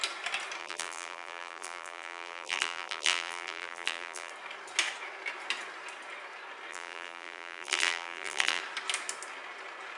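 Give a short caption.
Marbles rolling through a plastic marble run, clacking against the track, the funnel bowls and each other in irregular sharp clicks, over a steady rolling hum.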